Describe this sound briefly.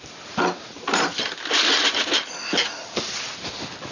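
Pelleted chicken feed poured from a plastic bucket into a plastic 5-gallon bucket feeder.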